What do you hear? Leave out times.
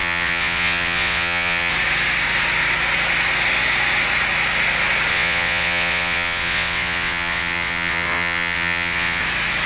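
Pressure washer spraying a brick wall: a steady, loud hiss of high-pressure water with a steady low engine hum underneath.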